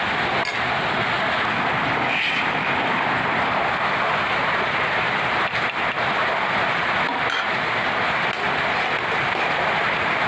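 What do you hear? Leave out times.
Tomatoes and onions sizzling in hot oil in a kadhai, a steady hiss that starts as they are tipped into the pan, with a few sharp clinks of a steel ladle against the pan.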